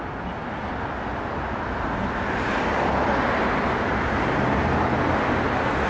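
Street traffic noise, with the steady rush of a passing motor vehicle that grows louder about halfway through.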